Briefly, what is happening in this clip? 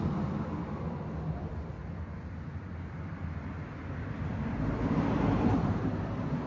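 Road traffic: motor vehicles rumbling past, the sound swelling and fading several times over a steady low hum.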